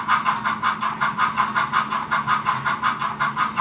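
Model steam locomotive's Tsunami2 sound decoder playing a three-cylinder steam exhaust cadence at a faster speed step: a rapid run of chuffs, about six a second, over a steady low hum. The locomotive is under load, held back by hand at the tender, so the dynamic exhaust gives the chuffs more weight.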